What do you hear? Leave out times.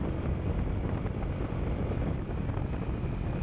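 Motorcycle engine running steadily while riding at road speed, with wind rushing over the action camera's microphone.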